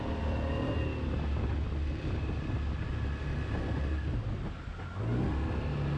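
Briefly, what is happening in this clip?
Suzuki 15 hp tiller outboard running at speed, pushing a small rigid-hull inflatable dinghy on a 9.25 by 9 pitch prop.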